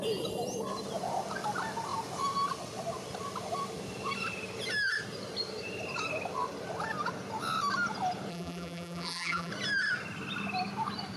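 White-backed Australian magpie warbling: a running stream of short chirps, twitters and whistled notes, with a louder downward-sweeping note about four and a half seconds in and two more near the end.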